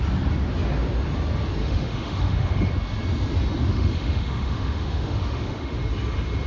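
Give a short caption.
Jet airliner's engines rumbling as it climbs away after takeoff, the sound slowly fading as it gets farther off.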